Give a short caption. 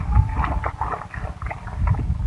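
Legs and hands moving through thick, shallow muddy water, with irregular sloshing and squelching of mud.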